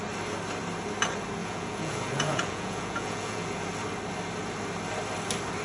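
Steady low machine hum, with a few faint clicks and taps of metal being handled.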